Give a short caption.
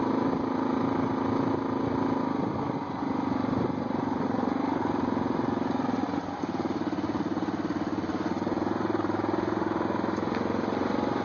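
ATV (quad) engine running steadily while riding along a dirt trail, easing off the throttle briefly a few times.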